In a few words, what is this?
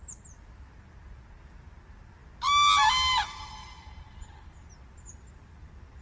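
crane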